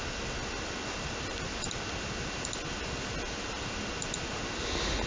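Computer mouse button clicks, three quick press-and-release pairs, over a steady background hiss from the microphone.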